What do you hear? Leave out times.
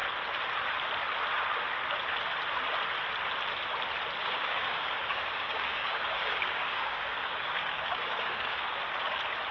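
River water flowing steadily past the bank, a continuous even rush of water.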